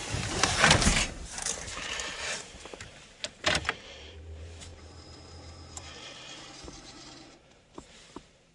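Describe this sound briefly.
Clicks, knocks and rustling in a pickup cab as the steering column and controls are handled.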